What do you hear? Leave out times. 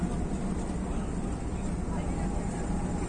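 Steady drone of a Volvo B11R coach's inline-six diesel engine and road noise, heard from inside the driver's cab at highway speed.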